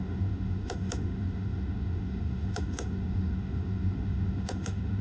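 Light, sharp clicks in pairs, three pairs evenly about two seconds apart, from a remote-controlled relay board being cycled through its programming mode, over a faint steady electrical hum.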